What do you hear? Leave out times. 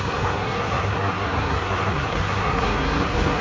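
Diesel engine of an XD926G two-ton wheel loader running under load as it works with its forks. Its speed rises and falls.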